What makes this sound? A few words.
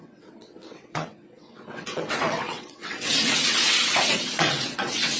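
water splashing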